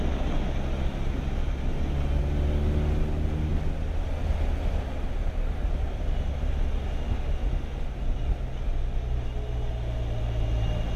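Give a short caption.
Motorcycle engine running at road speed under wind and road noise. The engine note rises and falls a few times as the bike speeds up and eases off.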